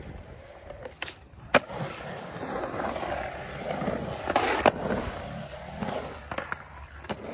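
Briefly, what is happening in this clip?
Skateboard wheels rolling and carving on the concrete of a skate bowl, a steady rolling rumble broken by several sharp clacks of the board.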